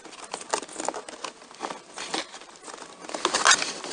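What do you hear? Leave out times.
Scattered small clicks, taps and light rattles of hands working a stripped wire and a blade fuse into a spare slot of a Jeep Cherokee's under-dash fuse panel.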